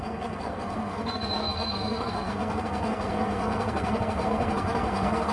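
Outboard motor running at low speed, a steady hum that grows slowly louder.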